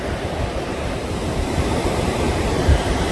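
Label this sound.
ocean waves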